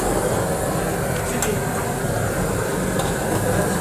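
Steady roar of a hose-fed gas torch flame, with a couple of faint clicks about one and a half seconds in.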